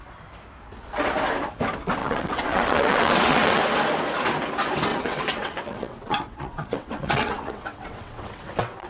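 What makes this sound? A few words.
plastic bag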